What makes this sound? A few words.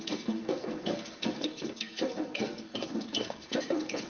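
clatter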